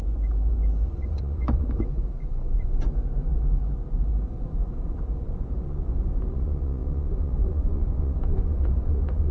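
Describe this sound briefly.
A car being driven, heard from inside the cabin.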